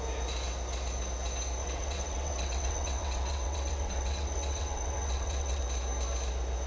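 Model train running along a layout's track, a steady whir of its motor and wheels on the rails.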